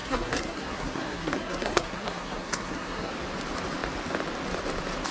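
Pen writing on spiral notebook paper: short, irregular scratchy strokes over a steady low hiss.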